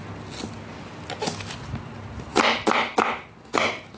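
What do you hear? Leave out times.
Kitchen knife slicing through onion onto a wooden cutting board: a few faint cuts.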